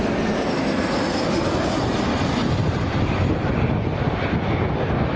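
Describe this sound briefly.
Boeing 787 Dreamliner's twin turbofan engines running at low thrust as the airliner taxis and turns: a steady rush of jet noise with a faint whine riding on top.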